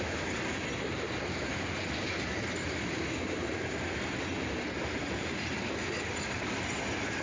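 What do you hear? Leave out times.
Freight train tank cars rolling past, their steel wheels running on the rails with a steady rumble and rattle.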